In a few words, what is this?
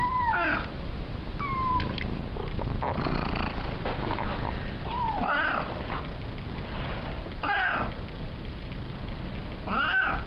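kitten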